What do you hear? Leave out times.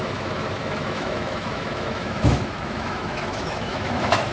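Light diesel truck engine idling steadily through a newly fitted 'srigala' aftermarket exhaust.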